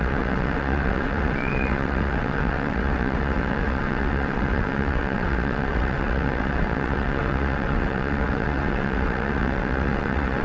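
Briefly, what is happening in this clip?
A parked fire engine running steadily, heard from inside the cab: a low, even throb under a steady hiss.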